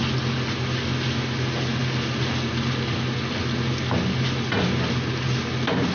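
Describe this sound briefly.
Tuna and egg frying in a pan with a steady sizzle.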